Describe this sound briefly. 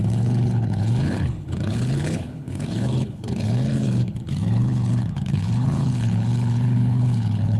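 Engines of lifted mud-bogging trucks revving hard through deep mud.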